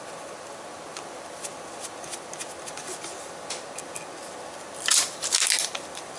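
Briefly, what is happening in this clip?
Sharp metal clicks and snaps from a helping-hands clamp stand, its alligator clips opening and shutting on a small card.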